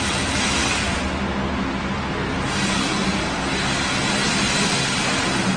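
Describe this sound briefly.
CO2 laser cutter cutting 1 mm stainless steel sheet: a loud hiss of assist gas from the cutting nozzle during each cut, over a steady low hum of the machine.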